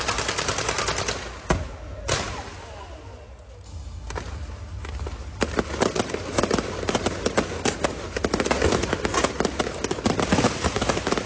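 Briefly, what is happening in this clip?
Firecrackers and fireworks going off in a dense, fast crackling barrage of bangs.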